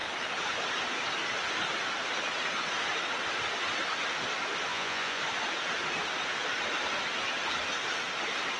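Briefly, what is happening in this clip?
Waterfall pouring: a steady, unbroken rush of falling water, bright and hissing, with no change in level.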